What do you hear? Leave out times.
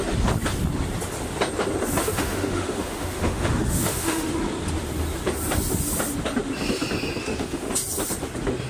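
Tobu 10030-series electric train running past close by at speed, its wheels clacking rapidly over the rail joints.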